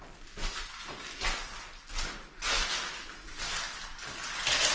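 Footsteps on a gritty, debris-strewn floor, a short crunch at each step about once a second.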